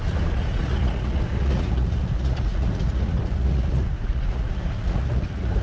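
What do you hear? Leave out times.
A moving vehicle running with a steady deep rumble.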